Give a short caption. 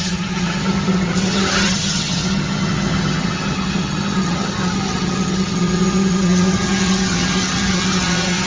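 OMPHOBBY M2 electric RC helicopter spooling up.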